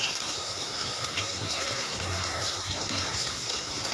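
Breaded bread cubes deep-frying in hot oil in a steel kadai: a steady sizzle dotted with many small crackles and pops.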